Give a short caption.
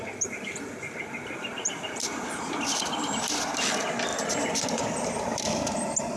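Sharp, short bird chip notes scattered throughout, typical of northern cardinals calling around a fledgling.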